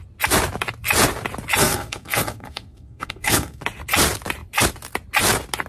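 The sharp 90-degree spine of a Terra Knives Forester knife, in Magnacut steel, is scraped down a ferrocerium rod again and again, striking sparks. It makes about a dozen quick scrapes, roughly two a second, with a short pause about halfway.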